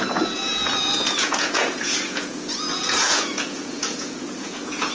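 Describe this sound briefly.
Kittens mewing over and over in short, high-pitched cries that fall slightly in pitch, with a few scattered knocks.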